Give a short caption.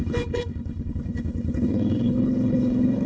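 Kawasaki KFX 700 V-Force quad's V-twin engine running under a varying throttle while riding over dirt, its pitch rising and falling again and again.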